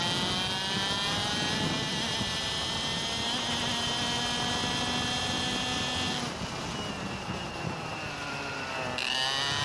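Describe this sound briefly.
Motor vehicle engine running close by, its pitch climbing and falling again and again as it revs up and down, with the bright upper whine cutting out abruptly several times, as when the throttle is shut.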